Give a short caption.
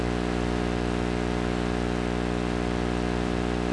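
Steady electrical hum-buzz with many evenly spaced overtones, unchanging throughout. It is the kind of drone an FPV video link records when the car sits still and no real microphone sound comes through.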